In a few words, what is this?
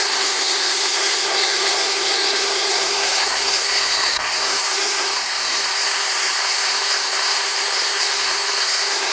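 chainsaw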